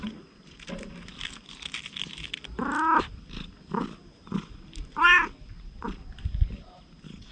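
A cat meowing twice, two short arching calls about two seconds apart, with faint rustling and clicks in between as it is stroked.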